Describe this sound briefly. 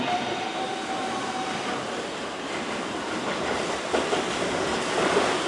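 Keihan 2200-series electric commuter train running slowly round a curve through trackwork, its wheels clattering over rail joints and points.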